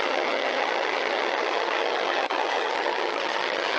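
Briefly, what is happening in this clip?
Freight train wagons rolling past close by: a steady, even rolling noise of steel wheels on the rails as a long string of tank, covered and hopper wagons goes by.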